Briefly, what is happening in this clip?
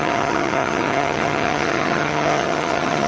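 New Holland 5620 tractor's diesel engine running steadily under load while pulling a cultivator through wet soil.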